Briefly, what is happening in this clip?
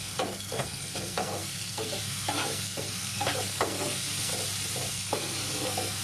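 Chopped pineapple sizzling in ghee in a nonstick frying pan, stirred with a wooden spatula that scrapes and taps across the pan many times.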